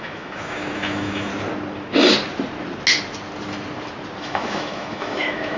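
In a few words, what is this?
brush pen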